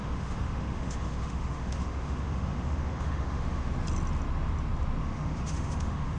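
Steady low background rumble with a few faint, brief ticks scattered through it.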